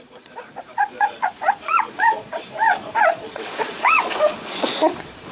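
Very young Polish Lowland Sheepdog puppy, 17 days old, giving a rapid series of short high whimpering squeaks, each rising and falling in pitch, two or three a second. A sharp knock sounds just before the end, the loudest moment.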